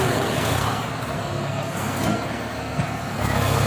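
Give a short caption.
Diesel farm tractor engine working under load in mud.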